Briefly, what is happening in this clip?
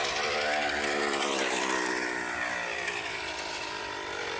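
A tether car's small glow-fuel engine running at speed as the car laps the circular track on its cable, its pitch sweeping up and down as it circles.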